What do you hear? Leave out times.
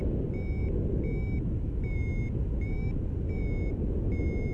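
Steady wind rushing over the microphone in flight.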